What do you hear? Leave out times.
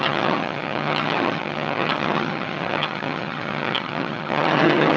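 Tractor-drawn small square hay baler at work: the tractor engine and PTO-driven baler run steadily.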